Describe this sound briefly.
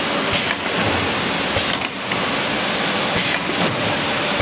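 Semi-automatic rotary tube filling and sealing machine running, with repeated short knocks from its pneumatic cylinders and indexing turntable over a steady mechanical noise.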